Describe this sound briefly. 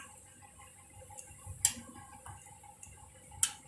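Spatula knocking and scraping against a non-stick pan while stirring thick chicken curry: a few sharp clicks spread out.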